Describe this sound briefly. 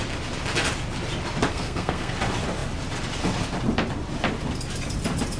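Puppies scrabbling and playing around a fabric play tunnel: scattered soft taps and rustles.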